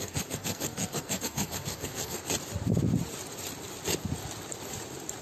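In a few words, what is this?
digging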